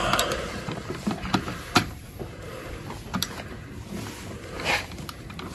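Several faint plastic clicks from the buttons of a programmable wall thermostat being pressed, the sharpest about two seconds in.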